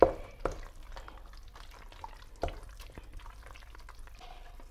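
Wooden spoon stirring a thick stew of amaranth greens in peanut sauce in a stainless-steel pot: irregular wet scraping and squelching, with scattered light taps of the spoon against the pot.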